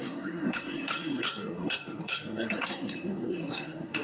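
A farrier's hand hammer strikes a steel horseshoe on an anvil while shaping it. Five loud, ringing blows come about every half second, followed by a few lighter taps.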